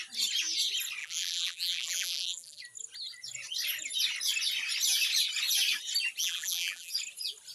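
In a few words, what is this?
myna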